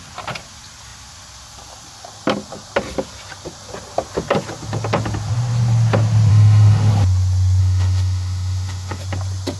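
Hard plastic air-box parts knocking and clattering as the lower filter housing is pulled up and handled, with a steady low hum coming in about halfway and lasting to the end.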